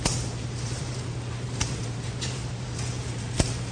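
Scissors snipping ivy stems: a few sharp snips spread out, the loudest about three and a half seconds in, over a steady low hum.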